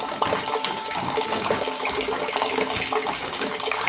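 Grape juice pouring in a thin stream from a wooden press spout and splashing steadily into a vessel below.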